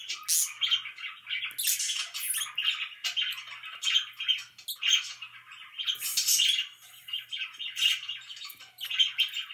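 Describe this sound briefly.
Budgerigars warbling and chattering steadily.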